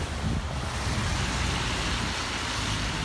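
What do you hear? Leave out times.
Steady outdoor noise: a low rumble of road traffic with wind blowing on the microphone.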